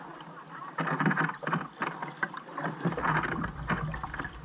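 Kayak paddle blades dipping and pulling through calm sea water, giving irregular splashes with each stroke, with water sloshing against the hull; a low wind rumble comes in about three seconds in.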